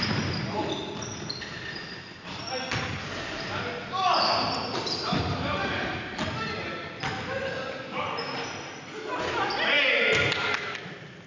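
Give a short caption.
Basketball dribbling and bouncing on a hardwood gym floor, with players shouting and calling out on court, echoing in a large gym.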